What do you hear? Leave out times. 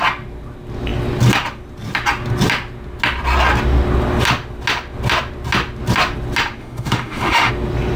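Kitchen knife slicing an onion into strips on a cutting board.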